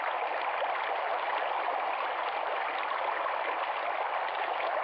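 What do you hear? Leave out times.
Shallow rocky stream running over stones, a steady rush of water with many small splashes.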